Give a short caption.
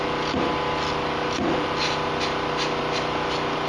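Hand tools and parts clicking and knocking against a snowmobile's metal frame and plastic panels during disassembly: a run of light clicks.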